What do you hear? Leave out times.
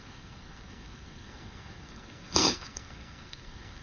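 Mushroom-picking handling noises.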